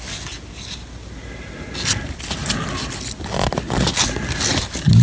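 Baseball trading cards being slid one off another in a hand-held stack, making soft, irregular scrapes and flicks of card stock. A short low sound comes near the end.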